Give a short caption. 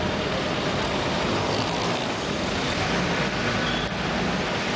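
A moving jeepney's engine running under steady road and traffic noise, heard from on board.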